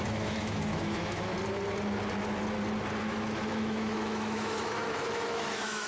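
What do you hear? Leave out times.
Racing car engines running.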